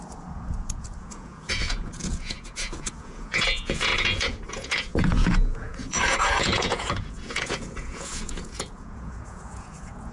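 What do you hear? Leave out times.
Aluminum Z bracket, bolt, washers and nut clinking and scraping against an aluminum solar-panel frame as they are fitted by hand: irregular sharp clicks with several louder clatters.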